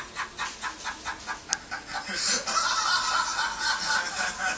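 A man laughing on a TV programme, a rapid run of "ha" pulses about five a second that turns into a longer, more drawn-out laugh, heard through the TV's speaker and picked up by a phone. A single sharp click comes about a third of the way in.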